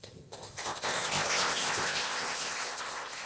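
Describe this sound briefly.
Audience applauding.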